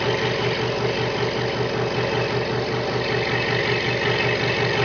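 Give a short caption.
Hegner Multicut 2S scroll saw running, its blade stroking rapidly up and down as it cuts a curved shape out of a wooden blank. A steady motor hum sits under the fast, even chatter of the blade, and the cutting noise swells and eases as the piece is fed and turned.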